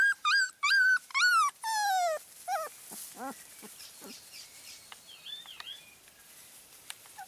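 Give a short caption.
4½-week-old puppies whining and yelping in high-pitched cries.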